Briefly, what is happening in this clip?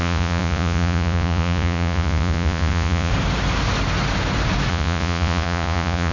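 Wind buffeting the microphone, a steady low rumble, over the wash of water.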